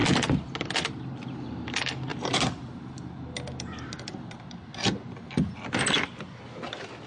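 Brass combination padlock and metal hasp on a wooden shed door clinking and rattling as the lock is unlatched, pulled off the hasp and the hasp swung open: a string of sharp metallic clicks in several clusters.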